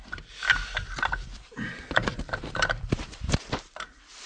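Irregular metallic clicks and knocks as the clutch assembly is worked off its shaft in a Vespa 300 GTS's CVT transmission, with the sharpest knock about three seconds in.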